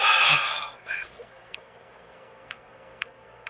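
A loud breathy exhale, then four sharp single clicks at irregular intervals of under a second from the push-button igniter of a glass-bead gas fire table, sparking but not yet lighting.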